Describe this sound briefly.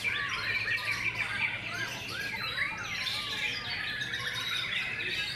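White-rumped shamas (murai batu) singing nonstop, several birds' songs overlapping in a dense run of fast whistles, trills and chattering notes. A low steady hum comes and goes underneath.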